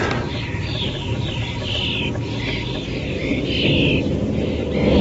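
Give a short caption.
Sparrows chirping.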